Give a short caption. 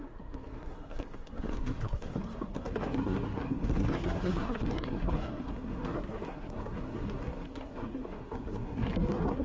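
Mountain bike ridden over a rough, rocky trail: tyres crunching on stones and gravel.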